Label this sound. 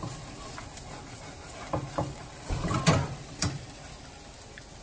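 frying pan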